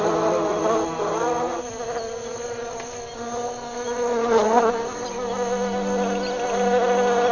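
Orchid bee buzzing in flight: a steady drone that wavers in pitch, sliding most noticeably about four seconds in and again near the end.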